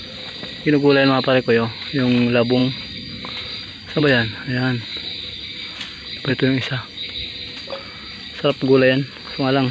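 Crickets chirring steadily in the forest at night, with a man's short wordless hums or murmurs breaking in about five times.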